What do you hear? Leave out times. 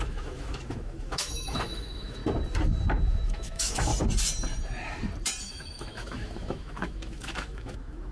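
Footsteps on wooden stairs and floorboards, with several sharp knocks and squeaky creaks of the wood, over a steady low rumble.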